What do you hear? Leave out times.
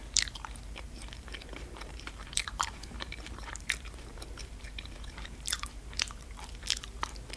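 Close-miked biting and chewing of sour gummy worms: many sharp, irregular mouth clicks and smacks throughout, with a steady low hum underneath.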